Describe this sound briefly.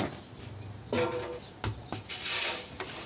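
Laundry being handled and loaded into a front-loading washing machine: clothes rustling, with irregular soft knocks from the basket and the drum.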